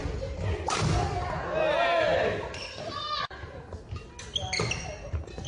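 Doubles badminton rally in a large hall: sharp racket hits on the shuttlecock, the loudest about a second in. Court shoes squeak on the wooden floor in a wavering squeal around two seconds in.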